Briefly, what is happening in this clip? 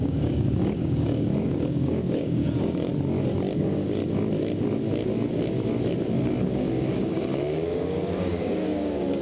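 Several speedway motorcycles running close by, engines revving up and down.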